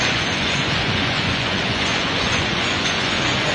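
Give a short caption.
Hail and rain pelting wet paving stones in a heavy, steady downpour.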